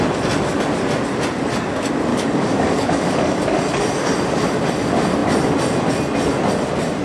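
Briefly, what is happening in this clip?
Freight train of multilevel autorack cars rolling past close by: a loud, steady rumble and rattle of steel wheels on rail.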